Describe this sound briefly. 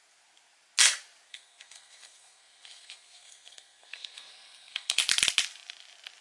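Plastic shrink-wrap being pulled and torn off a phone box.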